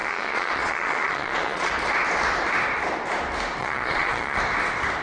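Audience applause, many hands clapping in a large reverberant concert hall, dying away at the very end.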